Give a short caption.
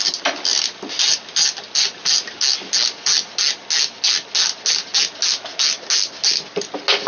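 Ratchet screwdriver with a hex bit unscrewing the screws of a Makita 1800 electric planer's aluminium housing.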